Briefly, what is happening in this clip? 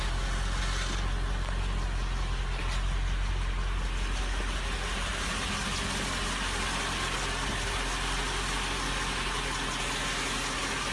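Supercharged 5.4-litre V8 of a 2004 Mercedes S55 AMG idling steadily, its engine-driven pump supplying the ABC suspension during a rodeo test. Heard loud at the quad exhaust tips.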